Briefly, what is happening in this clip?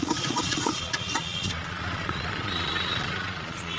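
Busy street background with vehicle engines running steadily.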